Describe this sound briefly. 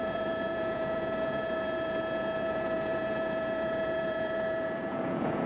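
Helicopter cabin noise in flight: a steady high-pitched engine whine over a broad rushing noise of rotor and air.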